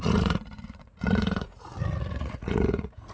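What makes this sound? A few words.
tiger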